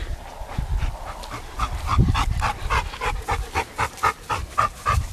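Black Labrador retriever panting hard and fast, about three to four breaths a second, starting about one and a half seconds in.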